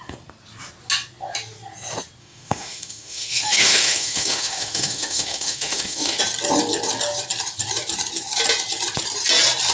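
A spoon clinks a few times against a glass bowl as curd is added. About four seconds in, a wire whisk starts beating the batter against the glass, a fast, steady run of scraping and clinking.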